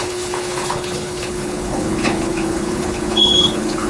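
Hydraulic passenger elevator car rising, with a steady machinery hum throughout and a second, lower hum joining about two seconds in. A single short high beep sounds near the end as the car reaches floor 1.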